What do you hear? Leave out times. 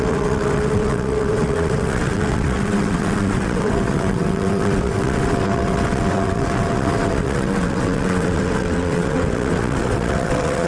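Suzuki Hayabusa sport bike's four-cylinder engine running at freeway speed under a steady rush of wind noise.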